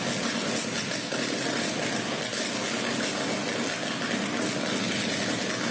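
Pole-mounted electrical transformer arcing as it burns: a loud, steady buzz with noise across the whole range and no pauses.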